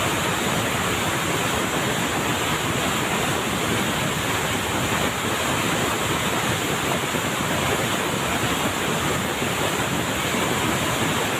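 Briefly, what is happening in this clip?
Loud, steady din of textile mill machinery: an even rushing noise with no distinct beats and no breaks.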